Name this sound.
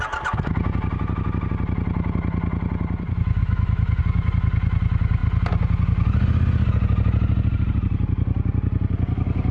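motorcycle engine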